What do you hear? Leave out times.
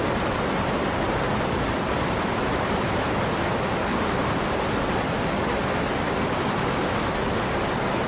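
A waterfall rushing: a steady, even noise of falling water with no breaks or changes in level.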